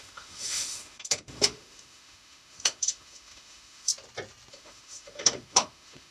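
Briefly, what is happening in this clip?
Socket wrench on the starter's lower mounting bolt.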